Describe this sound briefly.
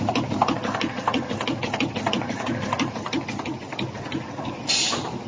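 CNC knife pleating machine running.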